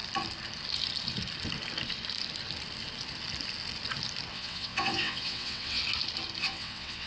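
Oliebollen, dough balls with apple pieces, deep-frying in hot oil in a steel pot: a steady sizzling crackle, with a few light clicks as the metal tongs touch the pot.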